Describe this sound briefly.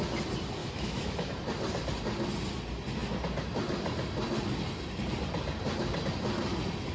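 Freight cars rolling past on the rails.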